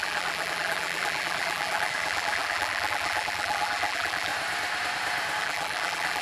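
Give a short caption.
Yamaha V Star 650 Custom's air-cooled V-twin engine idling steadily.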